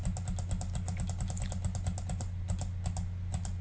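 Computer keyboard keys clicked in a quick run, about eight a second, thinning to scattered clicks in the last second or so, as a hex editor is scrolled page by page. A steady low hum runs underneath.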